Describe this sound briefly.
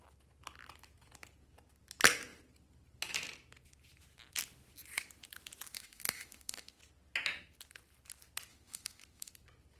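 Thin plastic clay wrappers crinkling, being cut with scissors and torn open, in irregular rustling bursts.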